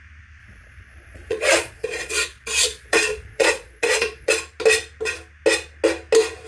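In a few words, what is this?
spoon scraping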